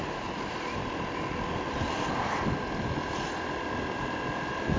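Honda PCX scooter's single-cylinder engine running steadily at road speed, with a thin steady whine over a low rumble. Wind buffets the lavalier microphone.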